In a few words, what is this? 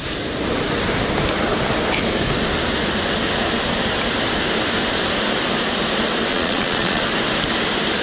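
stream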